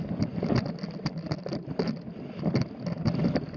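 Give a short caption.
Mountain bike ridden over a dirt forest singletrack: the knobby tyres rumble on the ground while the frame and parts rattle and clatter over roots and stones.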